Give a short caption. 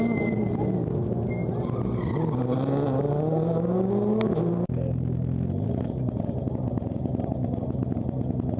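Rally car engines revving hard through the gears: the engine note climbs in repeated rising sweeps, each cut short by a gear change and starting again lower.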